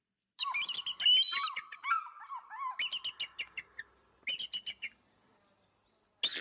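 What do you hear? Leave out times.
Bald eagle calling.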